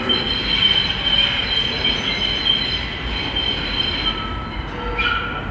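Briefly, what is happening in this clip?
New York City subway train running away down the tunnel with a steady rumble and a few clicks from the wheels over rail joints.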